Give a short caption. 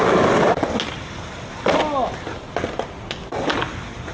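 Skateboard wheels rolling on concrete, broken by many sharp cracks of the tail popping and the board slapping down on landings.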